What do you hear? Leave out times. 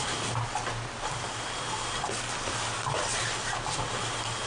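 Cat's Meow motorised cat toy running: a low steady motor hum, with light ticks and nylon rustles as the hidden wand moves under the fabric skirt and a cat paws at it.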